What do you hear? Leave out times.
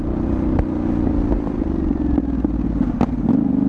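2022 Yamaha Ténéré 700's parallel-twin engine running through an aftermarket Dominator GP1 exhaust while being ridden.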